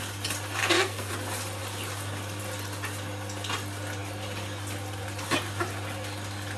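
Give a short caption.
Omega slow juicer's motor humming steadily while apple pieces are pushed into the feed chute, with scattered cracks and crunches as the auger crushes them.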